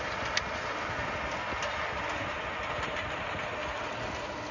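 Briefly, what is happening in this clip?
New Holland 7840 tractor's engine running steadily under load as it drives a power-harrow combination drill across a seedbed.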